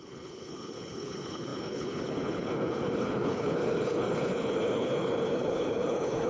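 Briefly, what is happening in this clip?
Swiwin SW120B model turbojet engine running: a high turbine whine climbing slowly in pitch over a steady rush of air.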